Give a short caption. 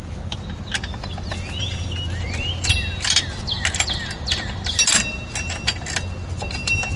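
Drum-brake springs and shoes of a 1995 Ford F-150 clinking and jangling as they are worked into place by hand.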